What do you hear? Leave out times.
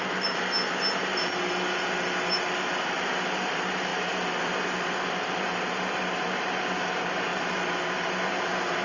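Kubota MX5100 tractor's diesel engine running steadily while it powers the BH92 backhoe's hydraulics, lowering the stabilizer legs and starting to dig.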